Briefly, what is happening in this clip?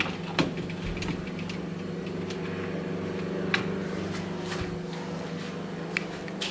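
A few scattered knocks and clicks of a door being handled, over a steady low hum.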